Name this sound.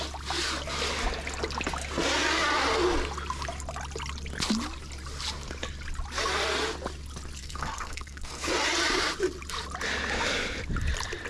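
water splashing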